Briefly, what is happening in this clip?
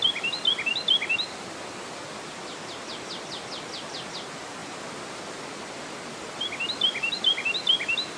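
Steady rush of river water pouring over a dam weir into rapids.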